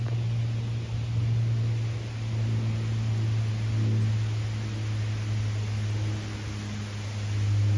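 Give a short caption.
A steady low engine hum that swells and fades gently in loudness, over an even background hiss.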